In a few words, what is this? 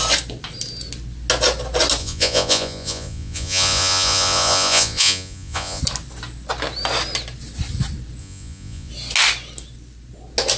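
electric screwdriver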